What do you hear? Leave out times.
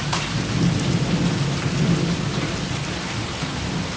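Steady rain falling.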